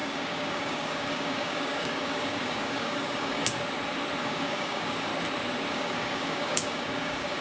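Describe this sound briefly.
TIG welder high-frequency arc start: a short crackling hiss.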